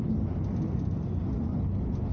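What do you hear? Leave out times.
Tram running along its track, heard from inside near the front: a steady low rumble of motors and wheels on rail, with faint scattered ticks above it.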